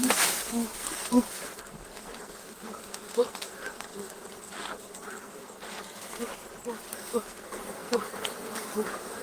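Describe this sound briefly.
Swarm of honeybees buzzing around a freshly cut wild honeycomb, single bees droning past close by again and again, with occasional sharp knocks and clicks from handling the comb.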